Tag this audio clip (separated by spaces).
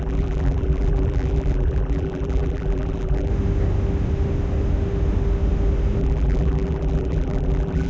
wind field-recording machine hammer ambience